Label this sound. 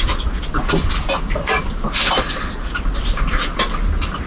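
clicks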